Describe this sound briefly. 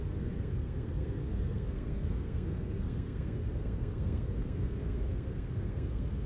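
Loud steady low rumbling noise with no clear pitch.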